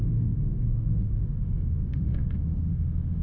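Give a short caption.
Engine and road noise heard inside a 2021 Toyota Supra's cabin while it drives slowly.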